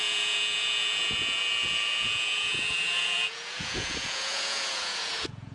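Angle grinder with a thin cut-off disc cutting chainsaw bar steel, a steady high screeching whine. About three seconds in, the disc leaves the steel and the grinder runs free, its pitch rising slightly, before the sound cuts off suddenly near the end.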